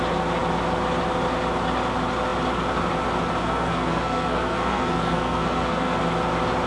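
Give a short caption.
Steady hum and whir of running aquarium equipment, such as pumps and filtration, with a constant hiss and several steady tones.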